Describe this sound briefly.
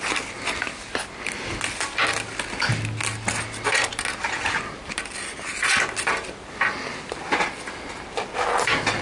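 Scattered light clicks, scrapes and rustles of a cat pawing at a woven strap toy dragged through the gap between a glass door panel and its wooden frame.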